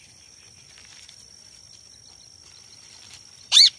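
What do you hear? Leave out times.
Steady high-pitched drone of field insects.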